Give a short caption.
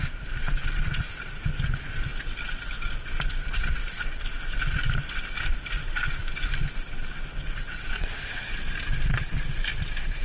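Mountain bike ridden fast over rock and dirt trail: the bike rattles.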